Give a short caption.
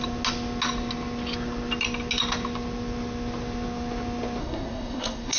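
Metal hand tools clicking and clinking on the valve train of a Paccar MX-13 diesel during a valve lash adjustment.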